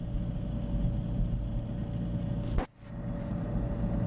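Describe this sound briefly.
Ford 7610 tractor's four-cylinder diesel engine running steadily under load while pulling a three-furrow plough, heard from the cab.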